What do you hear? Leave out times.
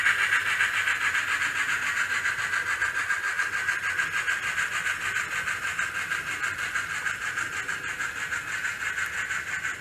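N scale model Challenger steam locomotive running along the track.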